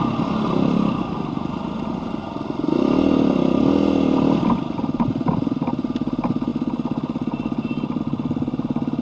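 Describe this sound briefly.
Dirt bike engine heard from the rider's seat, revving up and down with the throttle over rough trail, with brief drops when the throttle is closed.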